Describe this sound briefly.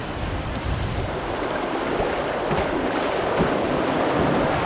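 River water rushing over a shallow riffle and splashing around an inflatable kayak, with wind buffeting the microphone.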